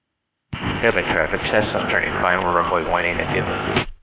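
A radio transmission over the aircraft's radio: a thin, band-limited voice that opens suddenly about three quarters of a second in and cuts off at the end, with a steady low hum under it.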